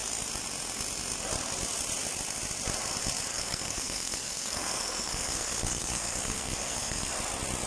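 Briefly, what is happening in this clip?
Automatic MIG welding arc running along a container panel butt seam: a steady crackling hiss that holds an even level throughout.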